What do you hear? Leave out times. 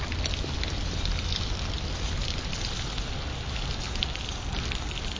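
Steady rain pattering, a dense crackle of small drop ticks, over a continuous low rumble.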